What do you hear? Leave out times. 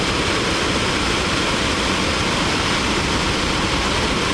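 Steady rush of air past a Kitfox light aircraft gliding with its engine shut off, a deadstick descent with the propeller not driven.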